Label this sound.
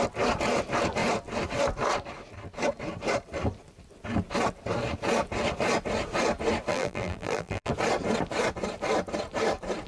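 hand saw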